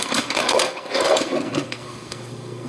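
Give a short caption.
Plastic toy playset being handled.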